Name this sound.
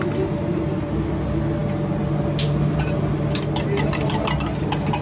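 spoon and cup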